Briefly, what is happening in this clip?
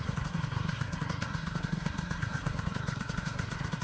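Honda Dio two-stroke scooter engine running through a new aftermarket exhaust pipe.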